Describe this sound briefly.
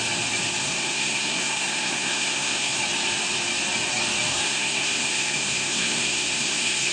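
A large band sawmill running steadily, giving an even high-pitched hiss over a low steady hum as the blade runs through timber.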